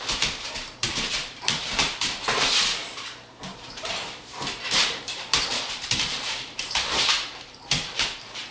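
Great Pyrenees dog romping and lunging at a cat, making a run of irregular noisy scuffles and huffs.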